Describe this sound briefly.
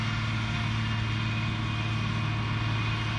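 A vehicle engine running at a steady speed with a constant low note.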